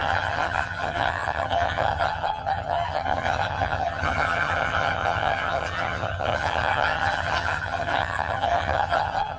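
Continuous dense laughter and snickering from many people at once, many overlapping laughs without a break, over a low steady hum.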